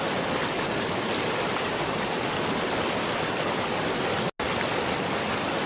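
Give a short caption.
Steady rushing, churning water with no change in strength.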